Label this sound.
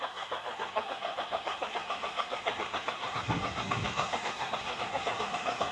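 steam locomotive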